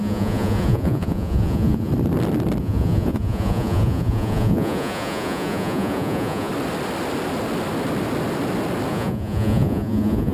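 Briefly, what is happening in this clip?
Loud rush of wind through the open door of a skydiving plane in flight, buffeting the microphone, over the steady drone of the aircraft's engine and propeller.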